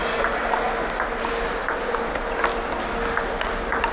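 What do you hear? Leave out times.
Table tennis rally: the ball clicks sharply off the rackets and the table.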